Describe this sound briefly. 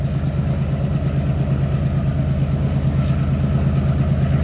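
Old WAGR A class diesel locomotive approaching under power with a steady low engine drone that grows louder.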